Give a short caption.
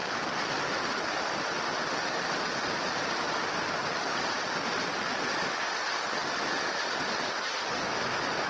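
Steady rushing wind noise and engine noise of a weight-shift microlight trike in flight on final approach, heard through a microphone mounted on the trike with the airflow blowing across it.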